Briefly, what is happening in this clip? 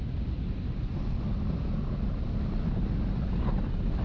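Wind buffeting the camera's microphone during paragliding flight: loud, steady rushing air with most of the noise low down, swelling and easing a little.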